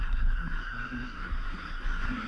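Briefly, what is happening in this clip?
Wind buffeting a GoPro camera's microphone during a downhill ski run, a steady, rumbling rush, with the sound of skis sliding on packed snow.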